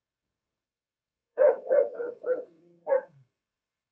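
A dog barking: four quick barks, then one more about half a second later.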